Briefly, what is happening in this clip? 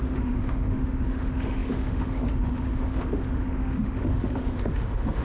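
A fishing boat's motor humming steadily over water and wind noise on the hull.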